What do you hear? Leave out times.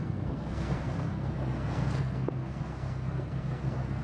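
Motorboat engine running with a steady low drone, with gusts of wind buffeting the microphone.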